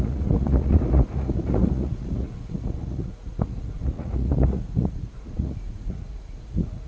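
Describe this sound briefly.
Wind buffeting the microphone in uneven gusts, with a few faint clicks.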